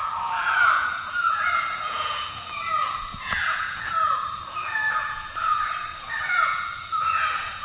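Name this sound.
birds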